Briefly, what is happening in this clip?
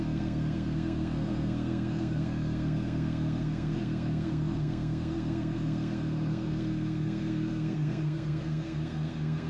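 Triumph Speed Triple's three-cylinder engine idling steadily through an aftermarket carbon-fibre end can.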